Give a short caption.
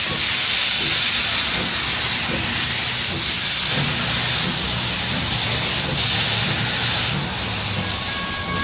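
Steam locomotive pulling away, with a loud hiss of steam from its open cylinder cocks over slow exhaust chuffs that gradually quicken.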